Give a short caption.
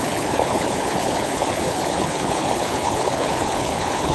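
Stream water running with a steady rush.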